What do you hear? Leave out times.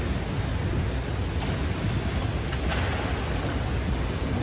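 Category 5 hurricane winds howling past a hotel building, a dense, unbroken roar that surges in strong gusts and buffets the phone's microphone.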